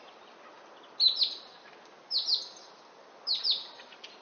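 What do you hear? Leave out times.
Songbirds chirping.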